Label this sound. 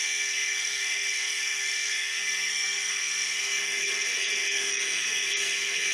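milling machine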